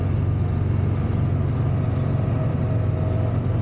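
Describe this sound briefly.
Track-ride race car's motor running steadily as the car drives along its guided track: a constant low drone with a faint steady whine above it.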